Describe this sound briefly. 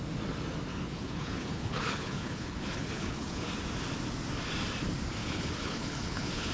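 Wind buffeting the microphone in a steady rumble, with surf breaking in the background.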